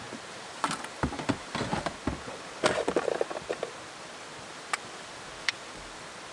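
Knocks, clicks and rustling of gear being handled in the back of an SUV: a burst of clatter in the first few seconds, then two single clicks, over the steady rush of a brook.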